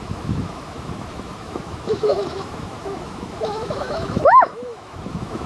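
A small child's short vocal sounds, rising into a brief high squeal just before the end as he is pulled over onto the grass, over faint wind on the microphone.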